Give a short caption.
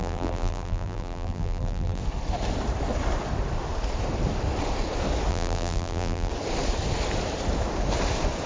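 Small waves washing and splashing against jetty boulders, surging louder a few times, with wind buffeting the microphone in a steady low rumble.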